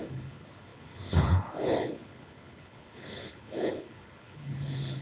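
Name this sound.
breathing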